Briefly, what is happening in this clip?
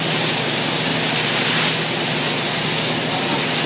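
A cruise boat's wake rushing and splashing along the hull, with the boat's engine humming steadily underneath.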